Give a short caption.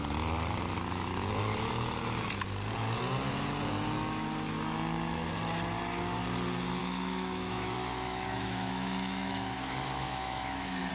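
Gas-powered brush cutters running while cutting brush, their engine note rising and falling again and again as the throttle is opened and eased off.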